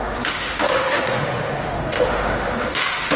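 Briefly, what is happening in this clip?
Skateboard rolling on concrete, the wheels running steadily.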